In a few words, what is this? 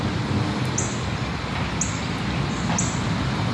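bird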